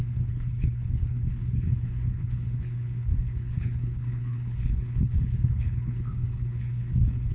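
Steady low hum with a restless rumble beneath it, and faint short ticks about once a second.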